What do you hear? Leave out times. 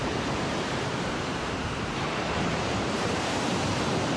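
Ocean surf washing onto a sandy beach.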